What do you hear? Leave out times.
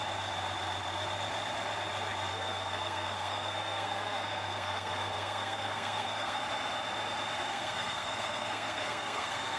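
Diesel engine of an 8x8 Tatra trial truck running steadily at low speed on a steep climb.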